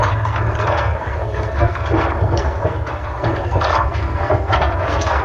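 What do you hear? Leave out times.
Passenger train carriage running on the rails, heard from inside the car.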